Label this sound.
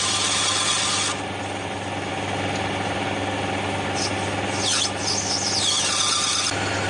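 lathe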